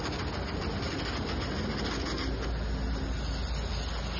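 Pressure washer running: a steady motor hum under the hiss of the water jet.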